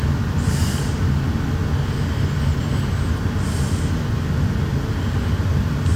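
A steady low rumble of background noise, with three soft hissing puffs about three seconds apart.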